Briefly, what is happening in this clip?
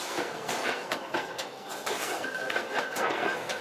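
Sheet-metal work.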